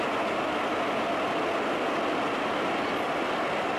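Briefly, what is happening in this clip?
Moscow Metro Ezh3 subway car running between stations, heard from inside the carriage: a loud, steady noise of wheels on rail and the running gear, with no change in level.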